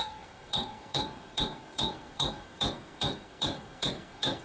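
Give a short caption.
Hammer beating a steel rod clamped in a bench vise to bend it into a pump handle.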